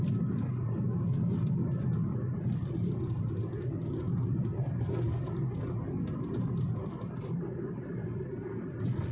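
Vehicle running with a steady low rumble of engine and road noise.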